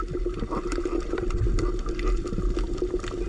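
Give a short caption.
Water swirling and bubbling around an underwater camera, muffled and continuous.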